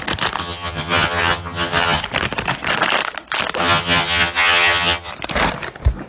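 Plastic toy packaging crinkling and rustling as it is handled, in dense, irregular crackles, with a low bump about six seconds in.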